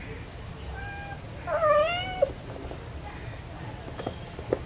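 A cat meows once, clearly, about two seconds in, with a shorter, fainter call about a second in. A few light clicks follow near the end.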